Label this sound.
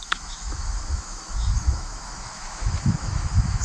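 water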